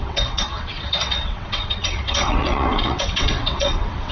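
Light metallic clicks and taps in a quick, irregular series, from a rod install tool working inside a Suzuki DR650 fork tube to seat a drop-in damper cartridge onto the damper rod head.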